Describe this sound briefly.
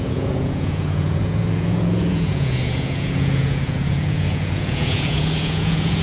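A motor vehicle's engine runs and grows louder.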